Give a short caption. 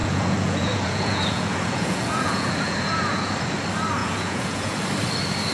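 Outdoor ambience: a steady low hum under a haze of background noise, with a few faint, scattered high chirps.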